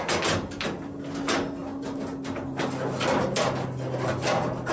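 Sauna heater stones clicking and scraping against one another and against the steel stone guard of a Saunum heater as they are fitted in by hand. The knocks come irregularly, the sharpest about three seconds in.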